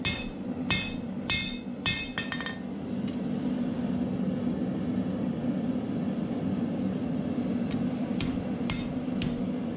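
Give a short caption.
Hand hammer forging a red-hot steel bolo knife blade on an anvil.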